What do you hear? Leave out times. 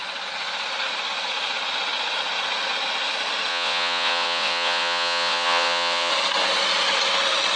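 Diesel tractor engine running under load while pulling a Bomford Dyna-Drive cultivator through soil, growing steadily louder as it approaches.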